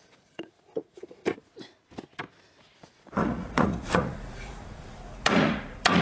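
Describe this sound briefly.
Wooden boards and panels knocked and tapped together while a mortise-and-tenon piece is fitted.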